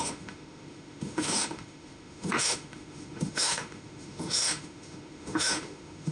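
A kitchen knife slicing through a fully cooked kielbasa and scraping against the cutting board, one short rasping cut about every second, some seven in all.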